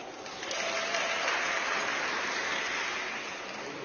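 Spectators clapping, starting about half a second in, building, then tapering off toward the end.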